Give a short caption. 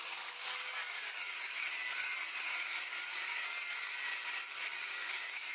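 Angle grinder cutting through the metal pump assembly of a Kärcher pressure washer. The motor's pitch dips and recovers several times as the disc bites under load.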